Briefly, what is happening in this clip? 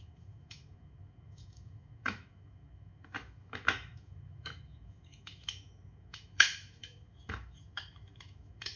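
Plastic LEGO Duplo bricks being handled and snapped together.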